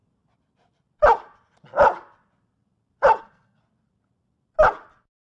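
A dog barking: four short, sharp single barks at uneven intervals, following the tail of another bark right at the start.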